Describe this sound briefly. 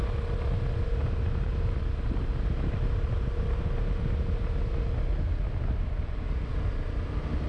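Motorcycle engine pulling uphill under heavy wind buffeting on the microphone.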